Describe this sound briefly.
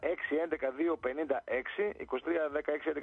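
Only speech: a man talking without a break.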